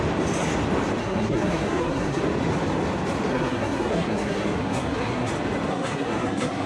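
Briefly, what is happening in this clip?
CN freight train's tank cars and covered hoppers rolling past, a steady rumble of steel wheels with frequent clacks over the rail joints.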